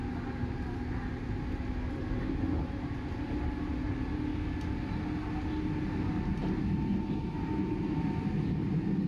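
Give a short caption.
103 series electric train running at speed, heard from inside the car: a steady rumble of wheels on rail with the hum of the traction motors and gearing, its pitch drifting slowly.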